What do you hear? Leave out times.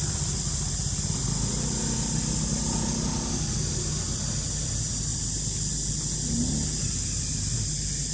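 A steady low hum, like an engine running, under a constant high-pitched hiss.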